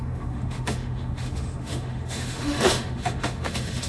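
A cat's paws and a toy tapping and knocking on a wooden floor while the cat pounces and bats at it, over a steady low hum. The loudest knock comes near three seconds in.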